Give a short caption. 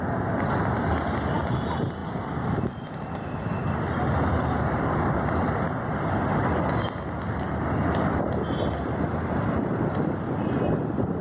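Busy city road traffic: buses, auto-rickshaws and cars running in a steady din, with short horn toots now and then.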